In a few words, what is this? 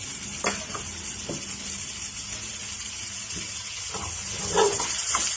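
frying pan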